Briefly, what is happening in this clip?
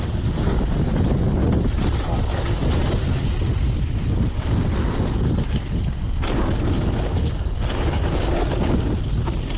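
Wind buffeting the microphone as a mountain bike rides fast down a dirt trail, with tyre noise and the bike rattling over bumps.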